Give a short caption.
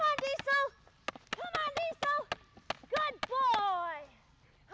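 A rapid string of short, high-pitched, excited vocal calls, rising and falling yips or whoops.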